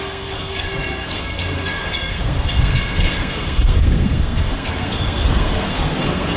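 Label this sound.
steam locomotive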